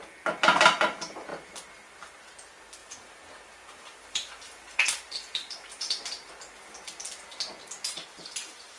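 Breaded chicken nuggets being laid into hot oil in a frying pan, sizzling and crackling as each piece goes in, loudest about half a second in, with scattered pops after.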